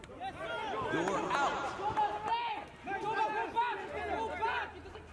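Several men's voices talking and calling out over one another, with no words clear.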